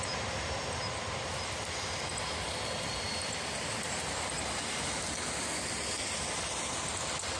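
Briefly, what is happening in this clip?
Container freight train climbing away on the Seno–Hachihonmatsu grade, pushed by an EF210 banker locomotive at its rear.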